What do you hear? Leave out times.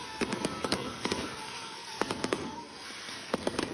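Fireworks display: aerial shells bursting in quick succession, a dense run of sharp bangs.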